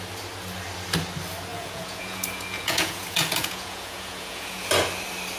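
Screwdriver clicking and tapping on the SSD bracket screws of the laptop: a single click about half a second in, a quick cluster of four around the middle, and one more near the end, over a steady low hum.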